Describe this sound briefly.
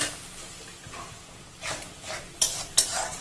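A spatula stirs and scrapes a spice masala frying in oil in a metal kadai, with a steady sizzle. The strokes come at uneven intervals. This is the bhuna stage, where the onion-ginger-garlic paste and ground spices are fried with a splash of water.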